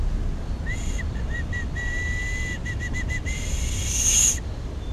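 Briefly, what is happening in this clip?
A freshly made willow-bark whistle being blown for its first trial, giving a shrill single-pitched tone.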